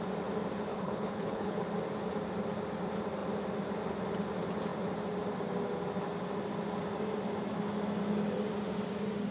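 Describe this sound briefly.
Volvo EC380E crawler excavator's diesel engine running steadily at working speed as the machine digs and swings.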